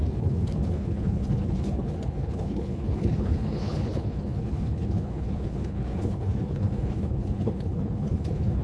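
Steady low rumble of a car driving in the rain, heard from inside the cabin: engine and tyres on a wet road.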